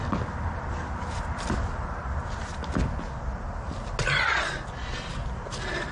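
Hands and feet slapping and thudding on an asphalt driveway during a burpee: four sharp thumps, the loudest a little past two and a half seconds in, with a short scuffing rush just before four and a half seconds in as he jumps back up.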